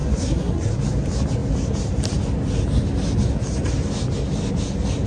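Footsteps at a steady walking pace, about two a second, over the low steady hum of a large station concourse.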